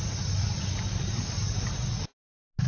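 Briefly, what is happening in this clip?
Insects droning steadily at a high pitch over a low rumble.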